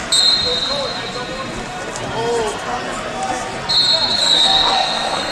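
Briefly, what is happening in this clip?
Wrestling shoes squeaking and scuffing on the mat in a large gym hall, with short high squeaks several times.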